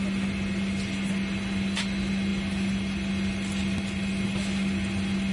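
Steady hum of a parked airliner heard inside the cabin, ventilation and onboard systems running, with one strong steady low tone over a rumbling background. A single faint click about one and a half seconds in.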